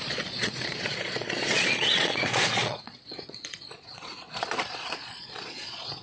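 Dry leaf litter crackling and rustling as a hand digs through it, heaviest for the first three seconds, then only scattered light crackles.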